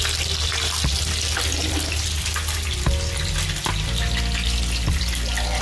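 Hot oil sizzling in a frying pan as a fried changu (emperor fish) is lifted out with a slotted spatula, the sizzle easing off over the few seconds. A few sharp clicks of the spatula against the pan.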